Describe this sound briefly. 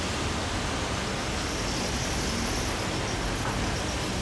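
Steady street noise: vehicle engines running with a low hum that shifts in pitch, over a constant rushing hiss.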